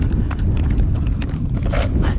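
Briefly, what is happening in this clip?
Radio-controlled car driving fast on asphalt, heard close up from low on the ground.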